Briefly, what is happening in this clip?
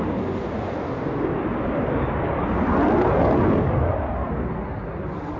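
Twin-engine F/A-18 Super Hornet jet noise building as a single Blue Angels jet makes a low, fast pass over the water.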